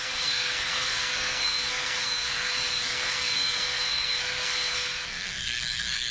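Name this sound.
grinder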